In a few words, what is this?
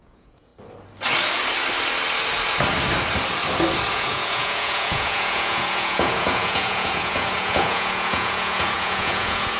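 machine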